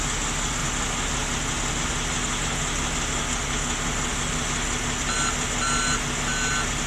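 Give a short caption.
Heavy truck's diesel engine idling steadily.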